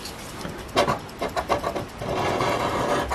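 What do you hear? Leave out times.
Scratch-off lottery ticket being scratched with a small hand-held scratching tool.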